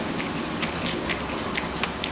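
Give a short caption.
Ragdoll cat licking its paws while grooming: a quick, irregular run of small wet licking clicks.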